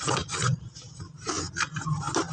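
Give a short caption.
Cloth rag rubbing and wiping the housing of a power steering worm gearbox, with scraping and sharp knocks and clinks as the housing is handled and turned.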